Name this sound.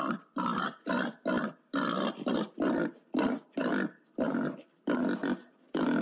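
wild pig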